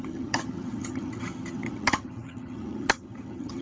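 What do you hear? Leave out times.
Plastic Blu-ray case being handled and snapped shut: a handful of sharp plastic clicks.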